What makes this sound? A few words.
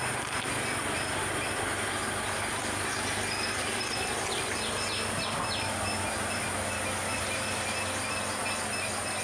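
insects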